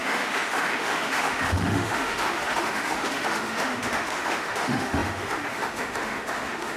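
Audience applauding: a dense, steady round of clapping from a large crowd, easing slightly near the end.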